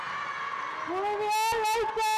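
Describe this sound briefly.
A group of children shouting their team cheer together, mixed with crowd cheering.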